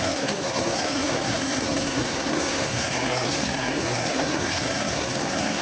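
Several riding lawn mower engines running together in a steady, loud drone as the derby mowers drive and collide.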